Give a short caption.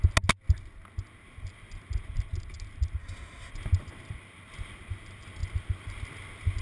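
Downhill mountain bike descending a rough dirt trail, heard through a bike-mounted camera: irregular knocks and rattles from the bumps over a steady rush of wind and tyre noise.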